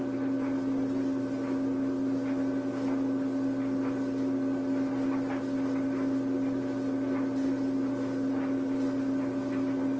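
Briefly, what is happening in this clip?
Washing machine on its spin cycle: a steady motor hum with a constant whine that holds the same pitch and level.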